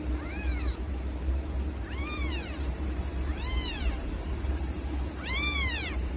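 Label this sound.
kitten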